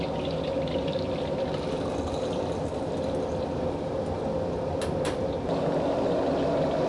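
Gas wok burner running with a steady rushing noise under a wok of simmering water with onion and green vegetables in it. A metal ladle clinks against the wok twice about five seconds in, and the rushing gets a little louder just before six seconds.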